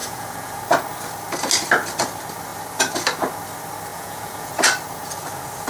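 Short metallic clinks and knocks as cut metal lifting-lug plates are handled and set against a bench vise, coming in small clusters with the loudest near the end, over a steady low shop hum.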